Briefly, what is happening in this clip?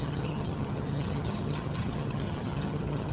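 Raindrops dripping into a basement: single drips and small plinks at irregular intervals over a steady low rumble.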